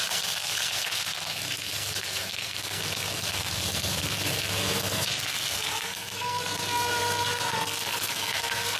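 Chopped onions frying in hot oil in a kadai: a steady sizzle thick with crackling spatter.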